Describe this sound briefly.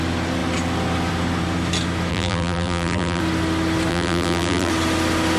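A motor running steadily.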